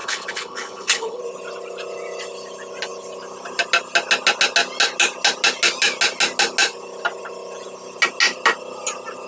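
A quick, even run of sharp metallic clicks from a hand tool being worked on wooden boards, about five a second for some three seconds, with a few more clicks near the end.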